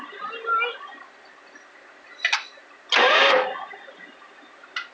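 A click, then a brief burst of starter cranking on a 1966 Lincoln's V8, lasting about half a second, about three seconds in, without the engine catching. Another short click comes near the end.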